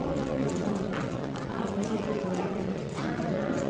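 X-Man Galaxy v2 Megaminx being turned rapidly during a solve: a quick, uneven run of plastic clicks from the faces turning, over voices chatting in the background.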